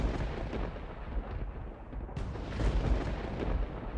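Deep, continuous rumbling booms with sharp cracks at the start and again about two and a half seconds in, like thunder or heavy explosions.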